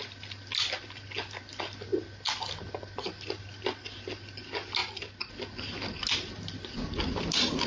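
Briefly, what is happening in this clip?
Close-miked eating of eba with egusi soup by hand: irregular sharp wet smacks and clicks.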